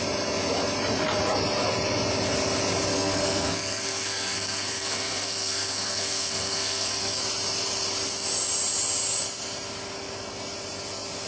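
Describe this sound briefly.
CNC lathe turning a metal bar: a steady machine hum with a high-pitched hiss of the tool cutting, which comes in three stretches.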